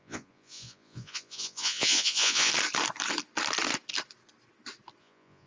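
Hockey trading cards handled and flicked through by hand: scattered light clicks, then a dense run of rustling, slapping card clicks from about one and a half to four seconds in.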